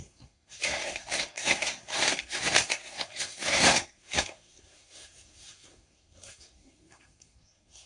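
Crinkly white sheet being crumpled and rustled by hand, a dense crackling rustle for about three seconds, then a few faint rustles.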